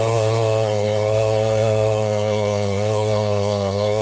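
Mini 2 HP power weeder's small 63 cc engine running steadily at high revs while its tines till the soil, the pitch wavering slightly under load.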